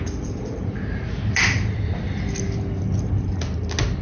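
A few short sharp clicks, the loudest about one and a half seconds in, with smaller ones near the start and near the end, over a faint steady room hum.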